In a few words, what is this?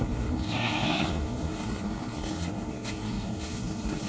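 sheep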